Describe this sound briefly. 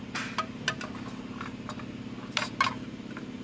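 A steady low motor drone with a fast pulse, overlaid by several sharp clicks and knocks and a longer scrape as the upper radiator hose of a Ford F-150 is moved aside by hand in the engine bay.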